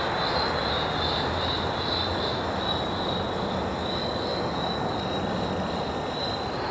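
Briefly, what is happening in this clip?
Freight train moving through a rail yard.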